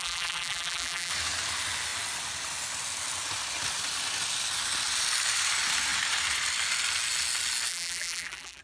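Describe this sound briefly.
Vintage Märklin HO model trains running on stamped-metal M-track: the steady rushing rumble of wheels on the steel rails with a low motor hum.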